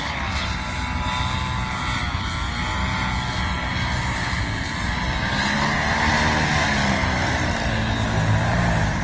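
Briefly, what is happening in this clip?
Paramotor engine and propeller running steadily, its pitch rising and falling and the sound growing louder as it comes in close to land.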